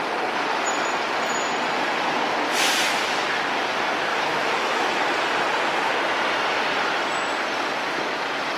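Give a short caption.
G:link light-rail tram standing at a platform stop.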